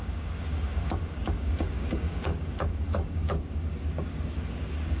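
A meat cleaver chopping through crispy roast pork belly on a chopping block: a quick run of about eight sharp chops, roughly three a second, with one more just after four seconds in.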